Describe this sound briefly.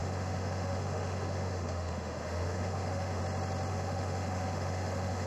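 Hitachi excavator's diesel engine running steadily, heard from inside the operator's cab.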